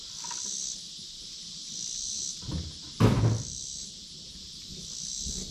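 Insects buzzing in a high chorus that swells and fades about every second and a half, with a sharp knock and a low thump about two and a half seconds in.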